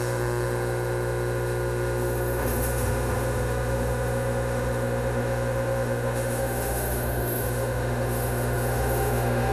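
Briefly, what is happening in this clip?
Aquarium equipment humming steadily, an even electrical drone with several steady tones.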